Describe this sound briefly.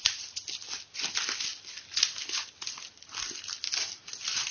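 Clear plastic packaging crinkling and rustling in irregular bursts as it is handled and pulled off a phone box.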